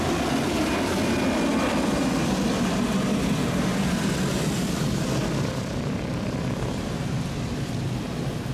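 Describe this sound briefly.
Airbus A320 jet engines at takeoff power as the airliner lifts off and climbs away.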